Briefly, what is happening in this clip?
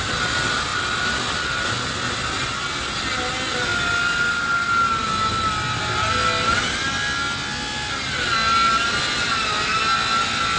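Dongcheng DCMY-185 cordless brushless 7-inch circular saw ripping along a thick, hard, heavy hardwood board. The motor's whine wavers in pitch as the blade is loaded by the hard wood.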